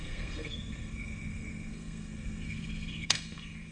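Outdoor lake ambience: short bird chirps over a steady low hum, with one sharp crack about three seconds in.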